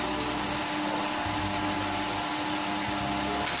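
Steady background hiss with a low electrical-type hum, and no distinct events: room tone.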